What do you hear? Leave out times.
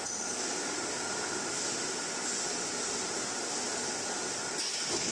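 Automatic carton case-packing line running: steady machinery noise of the case packer and conveyors, with a constant high hiss and a few scattered knocks and clacks.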